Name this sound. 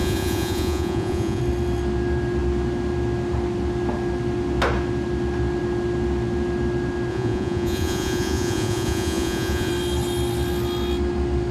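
table saw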